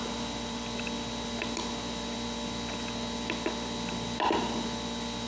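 Light clicks of the controls on a Jeti DS-24 radio transmitter as its menus are stepped through: three quick pairs of clicks, the loudest pair about four and a half seconds in, over a faint steady hum.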